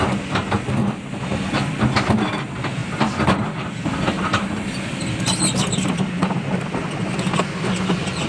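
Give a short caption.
Crawler excavator working close by: a steady engine drone with many short metallic clanks and rattles from its steel tracks and bucket among the limestone rocks.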